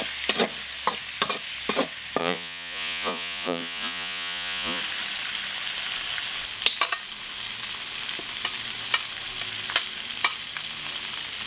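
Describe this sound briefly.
A metal spatula scrapes and knocks against a steel wok as chopped frog meat with chilies and garlic is stir-fried, over a steady sizzle of hot oil.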